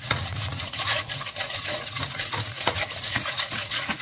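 Silicone whisk stirring milk in an aluminium saucepan, in quick, irregular scraping strokes against the pot.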